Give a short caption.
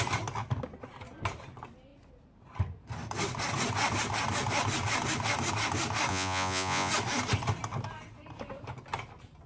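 Hand backsaw in a miter box cutting through wooden dowels with quick back-and-forth strokes.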